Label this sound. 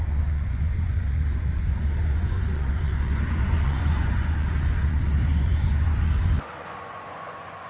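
road traffic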